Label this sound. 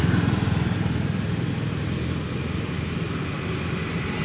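engine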